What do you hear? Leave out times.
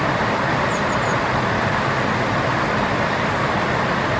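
Steady rushing of a stream's flowing water.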